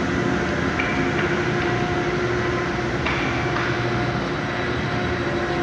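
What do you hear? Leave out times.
Factory machinery running with a steady hum and a few held tones, in a board mill turning recycled paper and cardboard into shoe insole board.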